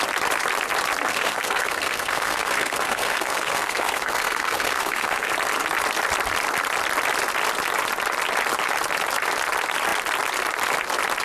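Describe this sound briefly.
Audience applauding: dense, steady clapping that holds at an even level throughout.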